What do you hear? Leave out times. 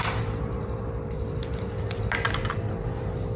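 Light clicks and taps of hands working with material on a workbench.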